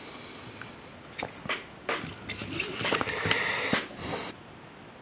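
Handling noise: a few light clicks and rustles from small objects being moved, cutting off abruptly about four and a half seconds in.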